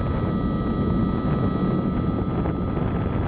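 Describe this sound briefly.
Baby Ace RC model airplane's motor and propeller running steadily in flight, heard from a camera on board: a steady high whine over a heavy rush of wind.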